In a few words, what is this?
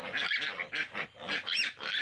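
piglet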